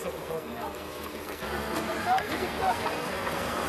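An engine running steadily, a low even hum, with brief voices over it.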